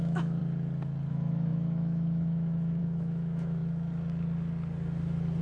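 Riding garden tractor's engine running steadily at a constant pitch while it plows snow with its front blade.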